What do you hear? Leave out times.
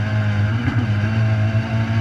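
Rallycross car's engine heard from inside the stripped cabin, running hard under load. Its pitch drops and climbs back several times as the car shifts and slows for corners.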